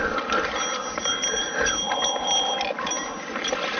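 Hardy click-and-pawl fly reel ratcheting in two bursts while a hooked white-spotted char is played, over the steady rush of river water.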